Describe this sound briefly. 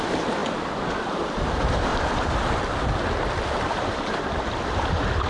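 River water rushing around a kayak drifting downstream.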